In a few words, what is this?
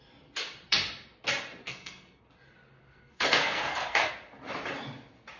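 toy gun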